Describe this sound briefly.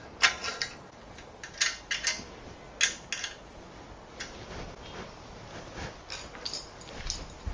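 Small metal parts and tools clinking and tapping against an aluminium extrusion frame during hand assembly, in irregular scattered clicks.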